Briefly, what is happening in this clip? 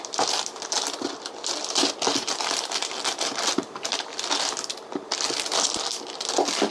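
Kitchen knife rapidly slicing a Korean green onion (daepa) on a plastic cutting board, in quick, even strokes.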